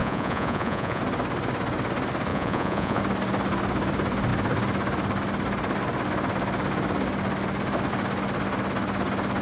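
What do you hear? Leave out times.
Heavy quarry machinery running steadily.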